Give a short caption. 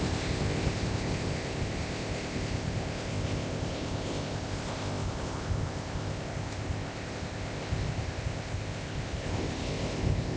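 Strong wind buffeting the microphone, a steady low rumble over the wash of surf breaking on rocks.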